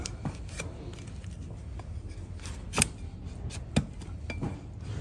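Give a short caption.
A wide flat hoof-trimming blade paring and scraping the horn of a donkey's hoof: a run of irregular crisp cuts and scrapes, with a few sharper, louder strokes.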